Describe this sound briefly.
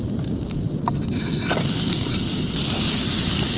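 Oil sizzling in a hot pan as whole lobsters fry in it.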